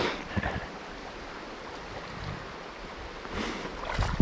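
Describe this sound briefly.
Shallow creek water running steadily over rocks, with three short, louder rushes of noise.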